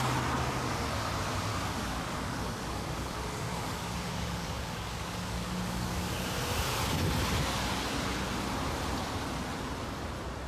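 Road traffic on wet tarmac: a car passes close at the start with a hiss of tyres, then steady traffic noise with engines humming, and another vehicle passes about six and a half seconds in.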